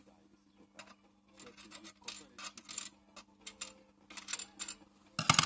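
Plastic clicking, scraping and rubbing as a tool works on the dual push-button flush mechanism of a Serel toilet cistern lid, with a louder clatter a little after five seconds in. A faint steady hum runs underneath.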